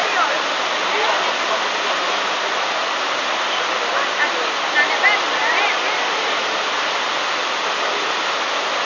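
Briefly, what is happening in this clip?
Steady rush of a waterfall pouring into a rock pool, with faint distant voices now and then.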